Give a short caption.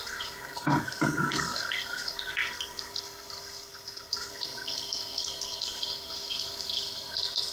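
Battered eggplant strips deep-frying in oil in a small pan: a steady crackling sizzle full of tiny pops.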